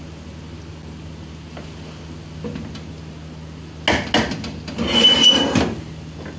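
A spoon clattering and scraping against a steel cooking pot while scooping and turning cooked rice. It comes in two bouts: a burst of clinks and scrapes about three and a half seconds in, with a brief high squeal of metal on metal, and a shorter one near the end.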